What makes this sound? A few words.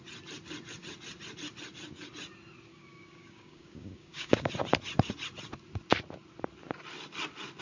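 handsaw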